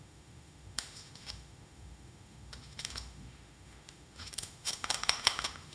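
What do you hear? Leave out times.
Metal spatula scraping inside a small plastic pot: a few single scratchy scrapes.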